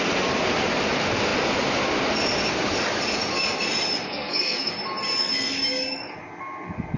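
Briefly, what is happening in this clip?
Koleje Mazowieckie electric multiple unit pulling into a stop.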